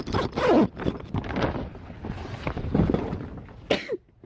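Plastic tarp rustling and scraping as a zippered tarp door is opened and pushed aside to step through, then one sharp knock about four seconds in.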